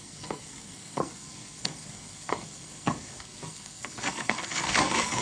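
Footsteps on a hard floor, about one every two-thirds of a second, then a longer rattling clatter near the end as a venetian blind is pulled up.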